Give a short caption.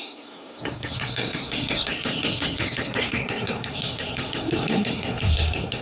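Birds chirping and singing.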